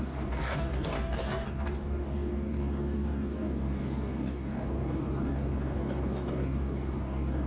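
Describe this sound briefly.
Diesel engine of a compact construction machine running steadily under work.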